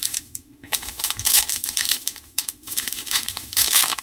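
Panini foil trading-card pack crinkling in the hands and being torn open, a dense run of sharp crackles that is loudest about one and a half seconds in and again near the end.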